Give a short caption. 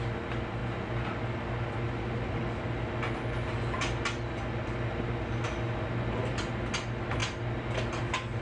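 Busy commercial kitchen: a steady mechanical hum under frequent, irregular clinks and scrapes of metal utensils and pans at a flat-top griddle.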